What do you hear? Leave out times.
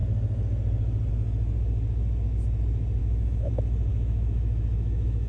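Steady low engine rumble heard from inside a vehicle's cabin, with no change in pitch.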